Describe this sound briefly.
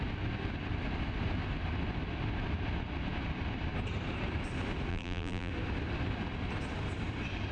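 Passenger coaches of a locomotive-hauled train rolling past close by, a steady loud rumble of wheels on rails with repeated clicks over the rail joints.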